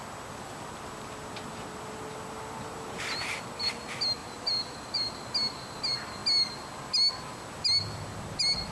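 A bird giving a rapid series of about a dozen short, sharp high calls, roughly two a second, growing louder before stopping; an alarm or mobbing call at a dog chasing it. A single soft knock comes near the end.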